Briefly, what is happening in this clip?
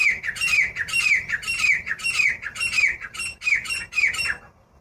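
Grey francolin calling.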